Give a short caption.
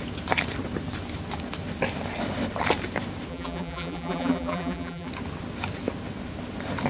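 A dog nosing and mouthing a small piece of broccoli without eating it: faint, scattered clicks of lips and tongue.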